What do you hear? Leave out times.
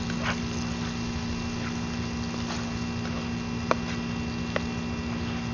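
Chicken and vegetables frying in a skillet over a wood fire, a steady sizzle, with scattered sharp clicks and scrapes of a spatula stirring against the pan. A steady low hum runs underneath.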